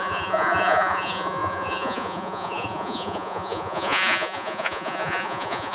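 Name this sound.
airgun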